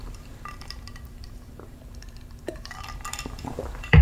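Small clinks and taps of a clear drinking glass and tableware being handled on a table, then a dull thump about four seconds in as something is set down.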